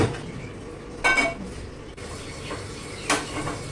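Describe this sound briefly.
Metal kitchen utensils and a pan clinking and knocking as they are handled: about six separate knocks and clinks, one a duller thud and one with a short metallic ring.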